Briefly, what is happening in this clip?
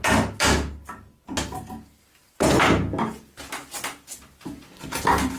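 A wood chisel is struck again and again to chop a notch out of a softwood beam, the blade knocking into the wood and splitting off chips.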